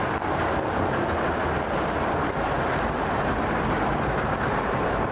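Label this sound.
fireworks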